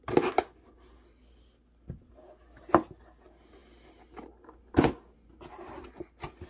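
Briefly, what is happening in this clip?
A cardboard shipping box being opened: a folding knife slits the packing tape, and the box is knocked and shifted on a wooden table, giving several sharp knocks.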